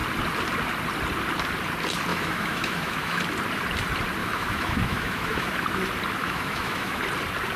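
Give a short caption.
Steady rushing of a small mountain stream, with a few faint clicks.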